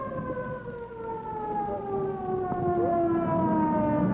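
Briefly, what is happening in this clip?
A siren wailing.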